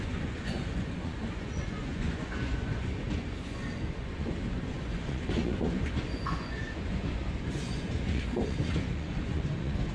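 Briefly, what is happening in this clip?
Passenger coaches of an express mail train rolling past on the track: a steady low rumble of wheels on rails with irregular clicks over the rail joints and a few brief high-pitched squeaks from the wheels.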